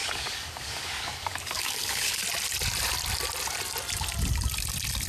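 Pond water sloshing, then trickling and pouring as a perforated scoop of azolla is lifted out and drains back into the pond. The sound grows louder about one and a half seconds in, with low bumping surges later on.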